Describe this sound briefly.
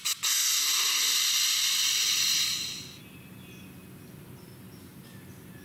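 Two quick clicks.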